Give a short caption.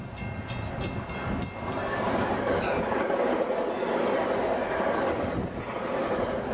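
Metra commuter train approaching on diesel power. A rapid, steady ringing from a grade-crossing bell comes first.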